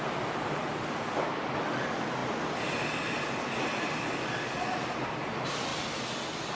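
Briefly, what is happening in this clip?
Odakyu Romancecar express train running along an underground station platform: a steady rumble of wheels and motors.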